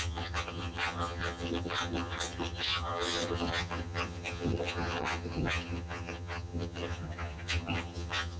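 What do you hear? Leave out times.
Close-miked chewing of a mouthful of food, with a run of irregular crisp crunches and wet mouth clicks.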